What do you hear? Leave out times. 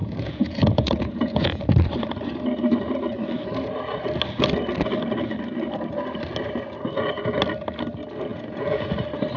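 Mountain bike rattling and knocking over a rough, muddy track, with wind buffeting the camera microphone.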